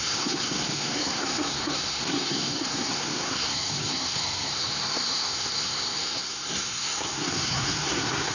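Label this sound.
drill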